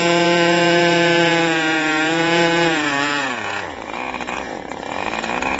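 OS model-aircraft glow engine on a test stand running steadily at full throttle, then about three seconds in its speed drops and it sags into an uneven, surging run. The owner takes this as a sign that the high-speed needle needs adjusting.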